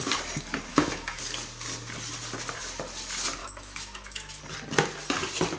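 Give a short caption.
Cardboard packing insert and paper wrapping rustling and crinkling as they are handled and pulled out of a new metal pressure cooker, with irregular clinks and knocks of the cooker body and its parts.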